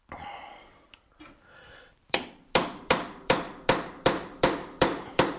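Hammer driving a cold chisel at the rear wheel hub of a 1914 Studebaker SC-4: nine sharp metal-on-metal strikes, about three a second, beginning a little under two and a half seconds in, each with a short ring. The chisel is breaking free a hub cover that was sealed down with RTV.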